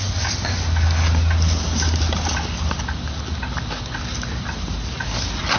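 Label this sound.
cat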